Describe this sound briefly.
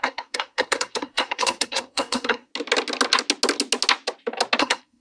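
Small magnetic balls clicking and snapping together as they are handled and pressed into place.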